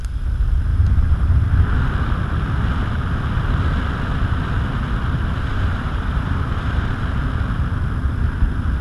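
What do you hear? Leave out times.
Wind buffeting an action camera's microphone high up on a parasail: a steady low rumble that rises and falls in gusts.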